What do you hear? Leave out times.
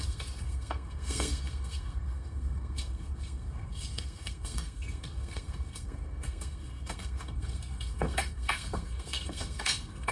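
Motor wires being worked by hand through an electric scooter's deck.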